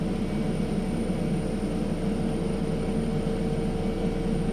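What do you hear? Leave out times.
A vehicle engine running steadily: a constant hum with an even, unchanging drone.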